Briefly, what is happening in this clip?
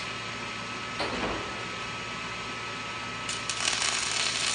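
Electric arc welding on a steel post.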